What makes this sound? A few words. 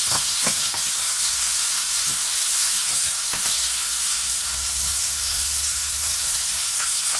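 stir-frying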